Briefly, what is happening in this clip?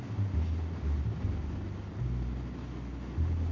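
Harley-Davidson V-twin motorcycle engine running at road speed, its low note shifting as the throttle changes, with wind rushing over the microphone.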